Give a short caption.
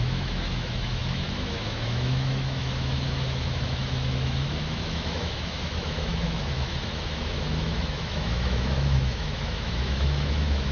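A 4x4 SUV's engine running as it drives through a flooded stream crossing, its pitch shifting with the throttle over the rush and splash of the water.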